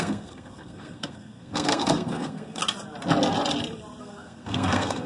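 Indistinct talking, mixed with wooden cabin drawers being slid open and shut, with a few sharp knocks about two and a half to three seconds in.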